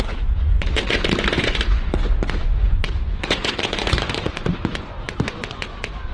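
Blank gunfire in a staged battle: rifles and machine guns firing many sharp shots in quick, irregular succession, over a heavy low rumble from about a half to three and a half seconds in.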